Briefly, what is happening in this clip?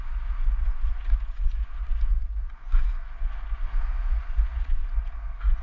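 Mountain bike descending a loose gravel trail: tyres rolling and the bike rattling, with heavy wind buffeting the helmet-mounted camera's microphone.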